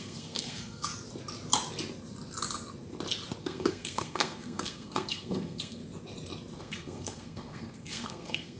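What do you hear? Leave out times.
Close-up chewing and mouth sounds of two children eating rice and side dishes by hand: a steady run of small wet clicks.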